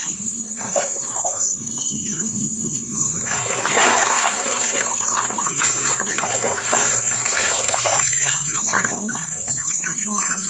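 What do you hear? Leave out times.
Shallow river water splashing and trickling in irregular bursts as someone wades and works a fishing net by hand, over a steady high-pitched trill of crickets.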